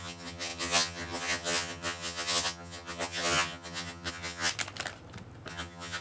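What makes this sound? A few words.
plastic bag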